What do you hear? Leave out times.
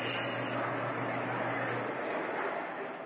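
Steady background noise of a busy indoor market hall.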